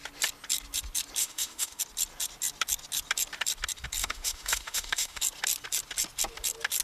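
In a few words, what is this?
ratchet wrench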